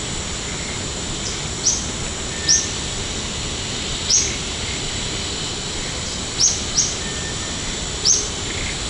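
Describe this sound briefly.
Tropical forest ambience: a steady high insect drone.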